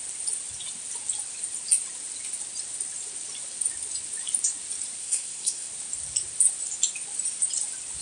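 Rain falling steadily on garden plants and wet paving, with many irregular sharp drips and splashes over a constant hiss.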